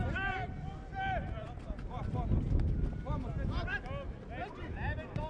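Voices calling and shouting in short bursts across a football pitch, over a steady low rumble of wind on the microphone.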